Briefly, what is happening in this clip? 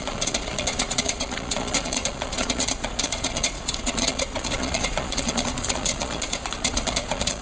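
Commercial stand mixer with a wire safety guard running, kneading stollen dough: a steady low motor hum under a dense, irregular clatter of clicks and knocks.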